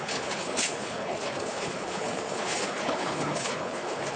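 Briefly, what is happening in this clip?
Volvo B10BLE single-decker bus heard from inside the saloon while on the move: steady engine and road noise.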